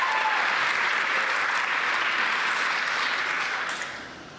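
Audience applauding, a steady clapping that fades away near the end.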